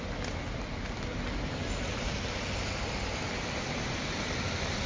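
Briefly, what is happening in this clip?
Wet street in heavy rain: a steady hiss of rain and water with the low rumble of traffic running.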